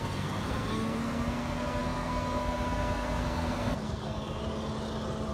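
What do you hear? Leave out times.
Claas self-propelled forage harvester running under load as it cuts and chops silage corn: a loud, steady mechanical drone.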